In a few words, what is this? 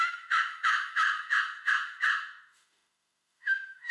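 turkey call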